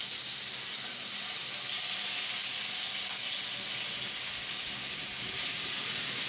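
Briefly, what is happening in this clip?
Marinated chicken shashlik skewers of chicken, capsicum and onion frying in hot oil in a frying pan: a steady sizzle with small crackles, as more skewers are laid into the hot oil.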